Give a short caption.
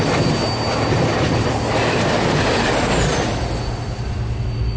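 Subway train rushing past at speed, with a rhythmic clatter of wheels over the rails and a steady high wheel squeal.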